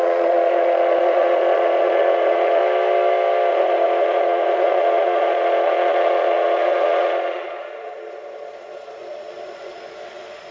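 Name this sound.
steam whistle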